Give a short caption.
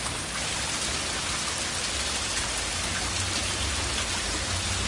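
Heavy, steady rain falling on a waterlogged yard: an even hiss with scattered ticks of drops landing close by.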